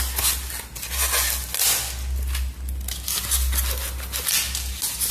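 Utility knife blade cutting into a polystyrene foam sheet in short, irregular angled strokes, with one sharper, louder crunch a little under two seconds in.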